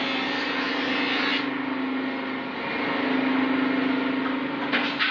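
A steady mechanical hum with one constant low pitch, swelling a little about three seconds in, with a few short clicks near the end.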